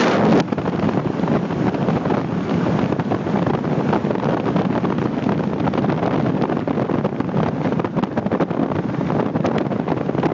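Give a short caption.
Wind rushing over the microphone of a camera held out of a moving car's window, mixed with road and traffic noise.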